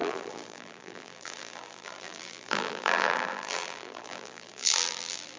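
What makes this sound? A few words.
thuds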